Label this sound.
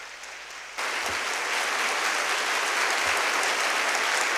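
applause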